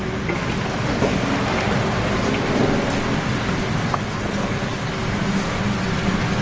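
Steady crackling sizzle of cooking as sauce-coated fried chicken is stirred and tossed with a wooden paddle in a large steel wok, over a steady low hum.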